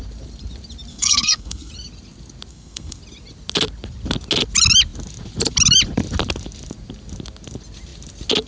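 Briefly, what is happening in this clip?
Airsoft gunfire.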